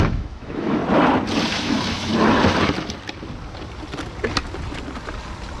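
Wind buffeting the microphone, cutting off about half a second in. Then two surges of rushing noise, followed by a quieter stretch with scattered clicks and knocks.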